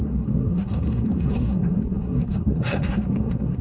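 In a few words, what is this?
handling noise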